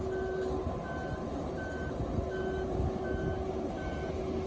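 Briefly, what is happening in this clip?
Marine Travelift mobile boat hoist driving with a boat slung under it.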